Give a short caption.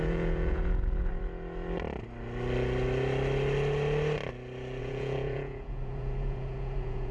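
BMW X5 M and X6 M 4.4-litre twin-turbocharged V8 running hard.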